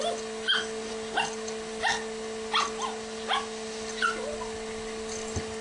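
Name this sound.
dog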